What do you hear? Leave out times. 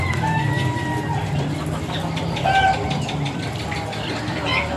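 Farmyard fowl calling.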